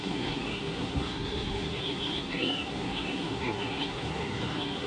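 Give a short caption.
Wild birds chirping and whistling with short, scattered calls over a steady low outdoor rumble.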